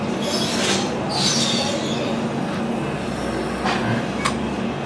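Four short brushing sounds from a fingertip tapping and sliding on the glass of a smartphone's screen, in two pairs, over a steady low background hum.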